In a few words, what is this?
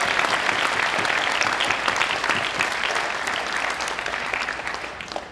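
audience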